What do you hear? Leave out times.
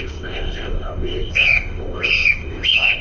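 Gosling peeping close up.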